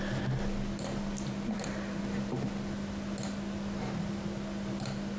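Computer mouse clicking a few times, spaced out, with a cluster of quick clicks at the start, over a faint steady electrical hum.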